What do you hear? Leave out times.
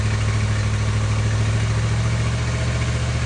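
Chevrolet 350 small-block V8 running steadily.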